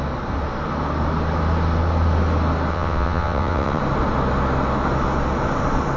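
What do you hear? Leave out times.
Car driving on a highway: steady engine hum and tyre road noise.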